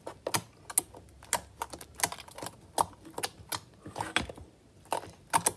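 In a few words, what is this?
slime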